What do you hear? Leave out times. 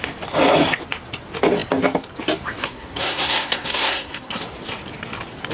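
Close-miked eating sounds: chewing, with chopsticks and a spoon clicking and scraping against the dishes and a glass bowl in a run of short, irregular ticks.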